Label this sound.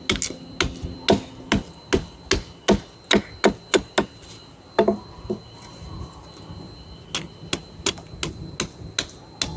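wood chopping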